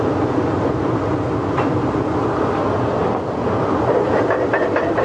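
Sauce liquid of white wine, fish stock and cream simmering in aluminium sauté pans on a stove: a steady, dense bubbling.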